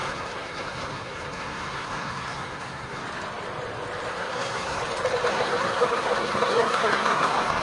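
Small electric motor of a toy model train whirring steadily as the locomotive runs along plastic track, getting louder over the last few seconds as it comes close.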